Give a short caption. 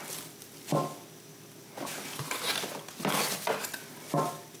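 Unboxing by hand: cardboard flaps and bubble wrap rustling and crinkling, with knocks and light clinks as wrapped glass jars shift in the box.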